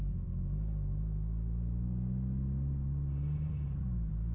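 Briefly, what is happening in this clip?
Turbocharged Mitsubishi Lancer Evolution VIII engine, a modified 4G63 four-cylinder, heard inside the cabin while the car accelerates through the gears. The engine note climbs and drops at each shift, with a long climb late on, and short hisses of air come at some of the throttle lifts.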